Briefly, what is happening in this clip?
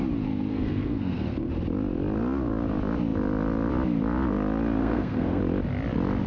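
Enduro dirt bike engine under hard off-road riding, its revs rising and falling constantly with throttle and gear changes.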